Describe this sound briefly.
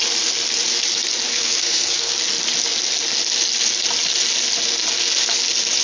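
Flour-dredged squirrel pieces frying in shallow hot oil in a pan: a steady sizzling hiss dotted with small crackles and pops.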